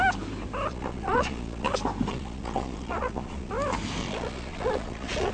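Newborn Springer Spaniel x Kelpie crossbreed puppies squeaking and whimpering in short, high, bending calls, roughly one or two a second.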